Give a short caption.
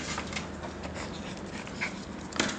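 A puppy panting softly.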